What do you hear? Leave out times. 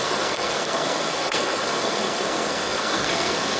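Lumps of moist high-fire stoneware clay slapped down one onto another by hand.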